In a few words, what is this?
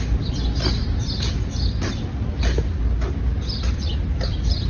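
footsteps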